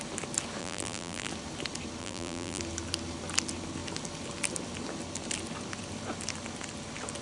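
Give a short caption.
Terrier puppies eating wet food off a plate: irregular small licking, smacking and chewing clicks, over a steady low hum.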